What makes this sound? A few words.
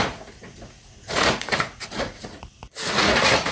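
paper bag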